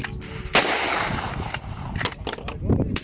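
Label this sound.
rifle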